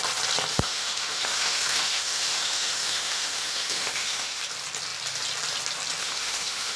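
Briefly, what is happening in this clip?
Hilsa fish steaks shallow-frying in mustard oil in a wok, a steady crackling sizzle.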